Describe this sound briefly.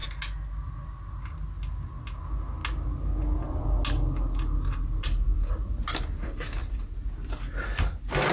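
Scattered light clicks and taps of hands handling the monitor's sheet-metal shield and flat ribbon cable connectors.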